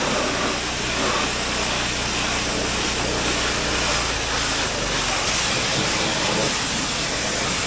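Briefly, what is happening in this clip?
Gas-engine pressure washer running steadily while its high-pressure spray hisses and spatters against a garden tractor's body and seat.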